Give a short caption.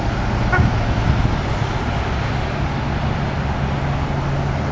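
Cars driving through a flooded street, tyres hissing and splashing through standing water.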